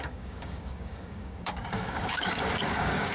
Sound effects > Other mechanisms, engines, machines
All sounds associated with a 35mm plastic microfilm scanner being loaded with microfilm, cranked, fast-forwarded and rewound. Actual research of vintage newspapers at a local library being performed for the recording.